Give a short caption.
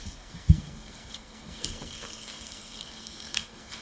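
Cheap LED fidget spinner being flicked and spinning between the fingers.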